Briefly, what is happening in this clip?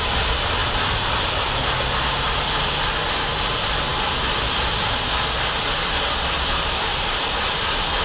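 Rebuilt Bulleid West Country class steam locomotive 34046 Braunton hissing steam in a steady roar, with a low rumble underneath.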